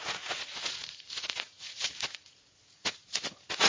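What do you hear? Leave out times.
Rustling and crackling handling noise on a phone's microphone.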